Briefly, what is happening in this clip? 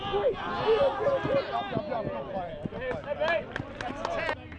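Several people shouting and cheering at once, voices overlapping, with a 'Yeah' and a 'No!' among them.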